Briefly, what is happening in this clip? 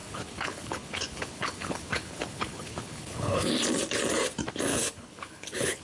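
Close-miked wet chewing of spicy ramen noodles and melted cheese, full of small sharp mouth clicks.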